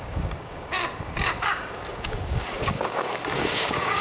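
Two hoarse calls from a large black corvid flying overhead, about a second in and again half a second later, followed near the end by a short hiss.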